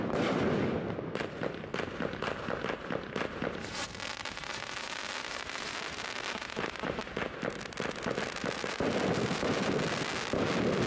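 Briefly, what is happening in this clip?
Stealth Fireworks 'Lavish' 25-shot barrage cake firing in volleys of five: repeated launches and loud bursting reports.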